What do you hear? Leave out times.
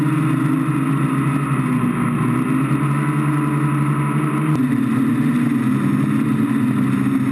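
Octocopter's electric motors and propellers buzzing, heard from the camera on its frame, the pitch wavering up and down continuously as the throttle changes.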